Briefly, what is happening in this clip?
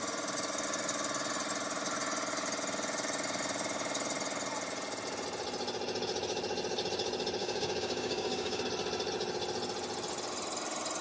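Air compressor running steadily under the continuous hiss of a compressed-air paint spray gun.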